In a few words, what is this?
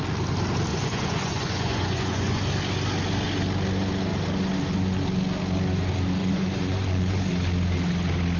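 airplane engine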